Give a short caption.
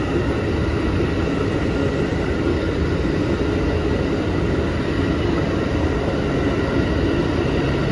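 Amtrak Auto-Train rolling steadily past.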